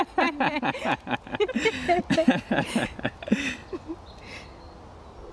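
People laughing in quick repeated bursts for about four seconds, then dying away.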